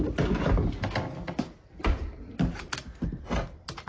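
Small sheet-metal lock box being handled and its lid worked loose by hand: a run of metal clicks, taps and rattles, with a sharper knock about two and a half seconds in.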